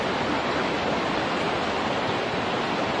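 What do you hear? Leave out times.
Steady rushing outdoor noise with no clear pitch.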